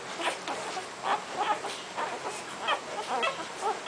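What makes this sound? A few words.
puppy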